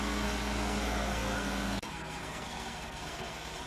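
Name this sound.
truck engine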